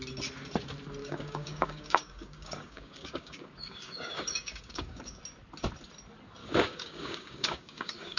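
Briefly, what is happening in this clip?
Sporadic clicks, taps and scrapes of a climber's hands, shoes and gear on the rock and rope, with an insect buzzing at times and short runs of high bird chirps.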